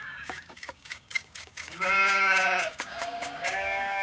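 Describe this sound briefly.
Farm livestock calling repeatedly.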